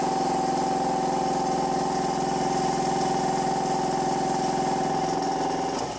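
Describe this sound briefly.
Powered hydraulic press's pump motor running with a steady whine while the ram is driven down onto a bearing driver to press a tapered roller bearing into a steering hub.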